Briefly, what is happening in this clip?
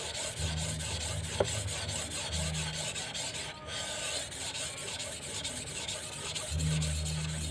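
A steel golok (machete) blade of A88 steel being stroked back and forth on a whetstone: a steady gritty rasping of steel on stone.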